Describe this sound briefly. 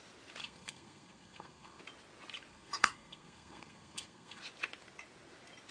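Adjustable wrench and a Coleman 508A stove's steel fuel tank clicking and knocking as the fuel valve is worked loose and unscrewed by turning the tank by hand.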